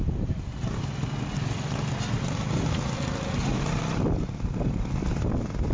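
Classic trials motorcycle's engine running as the bike works its way down a steep dirt section, with a brief louder burst about four seconds in.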